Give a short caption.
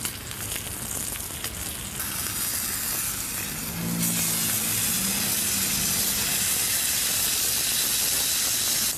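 A steak coated in herb butter sizzling as it fries in a hot pan.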